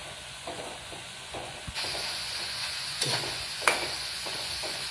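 Shoestring potato chips deep-frying in hot oil in a steel kadai, a steady sizzle that gets louder about two seconds in, while a metal skimmer stirs them and knocks against the pan twice. The chips are nearly cooked crisp, the stage at which the cook expects the frying noise to settle.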